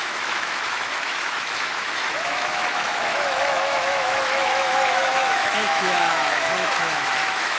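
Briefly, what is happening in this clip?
A large theatre audience applauding steadily, with a few cheers and whistles rising above the clapping.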